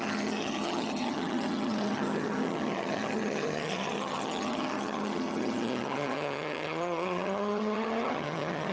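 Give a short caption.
Porsche 997 GT3 Cup race cars' flat-six engines running at low speed through the paddock, the revs rising and falling unevenly.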